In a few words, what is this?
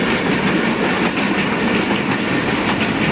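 passenger train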